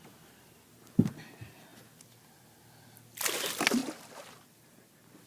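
A sharp knock about a second in, then a burst of splashing lasting about a second: a hooked fish thrashing at the surface beside the boat.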